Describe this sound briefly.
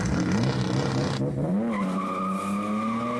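Sports car engines: a steady low idle.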